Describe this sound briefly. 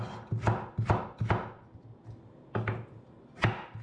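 Kitchen knife chopping carrots on a wooden cutting board.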